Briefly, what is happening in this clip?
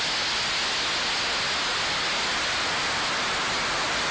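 High-power amateur rocket in flight, heard from its on-board camera: a loud, steady rushing noise of the CTI K300 motor's exhaust and of air streaming past the fiberglass and carbon-fibre airframe as it climbs toward Mach 1.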